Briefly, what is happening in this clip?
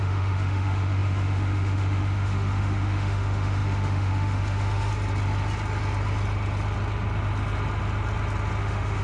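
Tractor engine running steadily, heard from the driver's seat.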